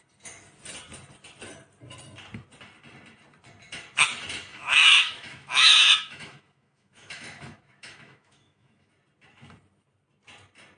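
Rose-ringed parakeet gnawing and knocking at a rubber toy: a run of small beak clicks and taps, with two loud, harsh squawks in quick succession about halfway through.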